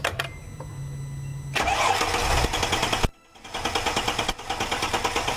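Mercedes-Benz W211 engine cranking on the starter without catching, from about one and a half seconds in, with a brief break partway through. It is the crank-no-start that was traced to no fuel reaching the engine through a clogged fuel filter.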